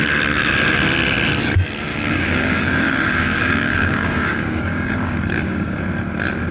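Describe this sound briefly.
Several quad (ATV) engines running at idle together in a steady mechanical drone.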